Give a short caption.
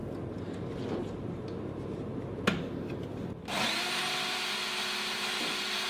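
A few clicks and knocks from handling a Work Sharp electric belt sharpener.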